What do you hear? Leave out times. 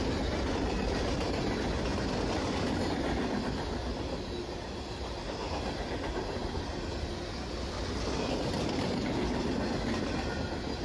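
Railroad cars rolling past on the track.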